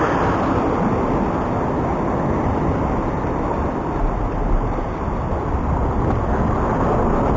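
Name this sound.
wind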